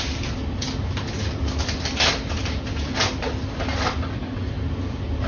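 Gift wrapping paper rustling and tearing in short, crackly bursts as a present is unwrapped.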